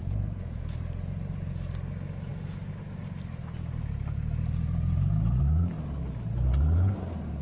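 Nissan Patrol Y60 4x4's engine running at low revs, then revved up in three short surges in the second half, as it pulls through off-road terrain.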